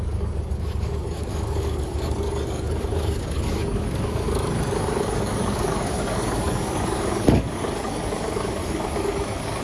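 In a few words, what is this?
truck engine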